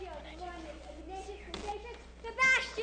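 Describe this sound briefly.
Stage actors' voices calling out, growing louder, peaking in a very loud drawn-out cry with a wavering pitch that stops abruptly, with a little clapping along the way.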